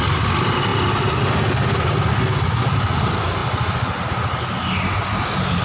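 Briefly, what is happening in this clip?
Motor scooter being started.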